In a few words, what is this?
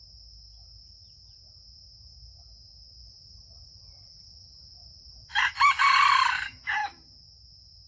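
rooster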